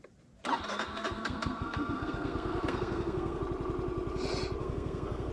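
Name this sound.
scooter engine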